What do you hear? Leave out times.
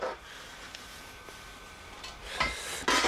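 Metal tools and gearbox parts clinking and knocking while a bandsaw's worm-gear gearbox is being taken apart.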